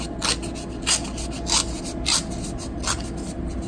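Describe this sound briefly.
Patterned scrapbook paper handled and torn by hand into jagged pieces: faint rustling.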